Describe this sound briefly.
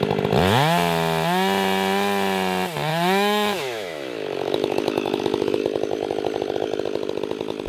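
Stihl gas chainsaw cutting through a felled walnut log.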